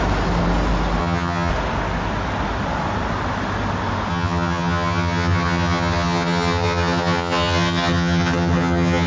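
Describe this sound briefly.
Road traffic going by: a steady rush of tyre noise over a low engine rumble.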